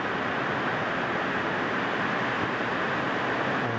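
Heavy rain pouring down as a steady, very noisy hiss with no breaks.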